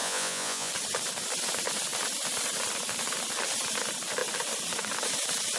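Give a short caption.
Cubes of marbled beef sizzling in hot oil in a cast-iron skillet: a steady hiss with dense fine crackling.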